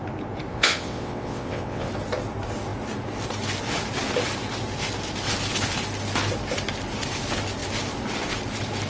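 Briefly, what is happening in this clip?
Clear plastic packaging and bubble wrap crinkling and rustling in the hands, with scattered sharp knocks and taps as the boxed items are handled.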